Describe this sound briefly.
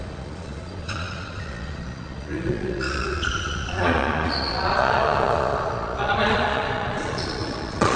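Badminton doubles rally.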